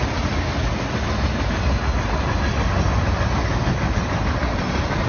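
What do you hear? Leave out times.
CSX freight train passing close by.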